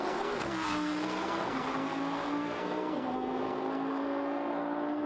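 A race car's engine at full throttle, accelerating hard down the strip. Its pitch holds or climbs a little, then drops sharply about four times as it shifts up through the gears.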